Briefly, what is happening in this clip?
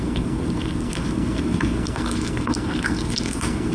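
Close-miked crunching and chewing of spicy green papaya salad and raw vegetables.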